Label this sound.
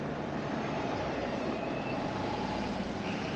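camera shutter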